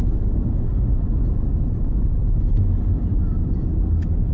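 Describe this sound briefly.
Car driving, heard from inside the cabin: a steady low rumble of engine and tyres on the road, with scattered light clicks and rattles.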